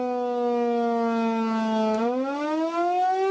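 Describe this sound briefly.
American Signal Corporation T-128 tornado siren sounding a wail.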